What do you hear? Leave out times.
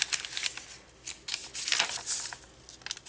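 Paper rustling and crinkling in irregular bursts as the pages of a small handmade paper booklet are unfolded and handled.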